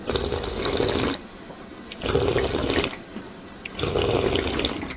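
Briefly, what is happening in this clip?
Underwater-style water ambience.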